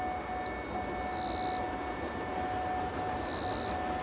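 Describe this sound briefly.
Freight train hauled by an EH500 electric locomotive crossing a steel truss bridge.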